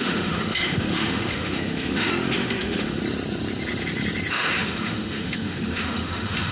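A motor runs steadily in a metalworking shop, with a few sharp metal knocks early on and a couple of short hissing bursts, the louder one a little past the middle.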